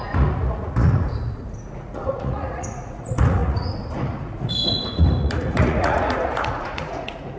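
A basketball bouncing on a hardwood gym floor, a thud every half second or so, with sneakers squeaking during play. It rings in the large gym hall, with indistinct voices underneath.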